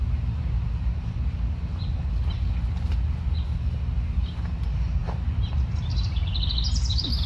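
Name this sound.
bird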